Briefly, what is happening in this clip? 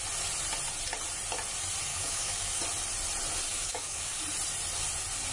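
Chopped onion and tomato frying in oil in a pressure cooker, a steady sizzle, while a steel spoon stirs them with faint scrapes and clinks against the pot.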